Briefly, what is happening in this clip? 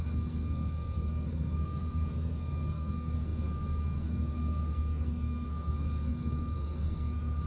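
Cabin noise of a Bombardier CRJ-900 airliner on approach, heard from a rear window seat.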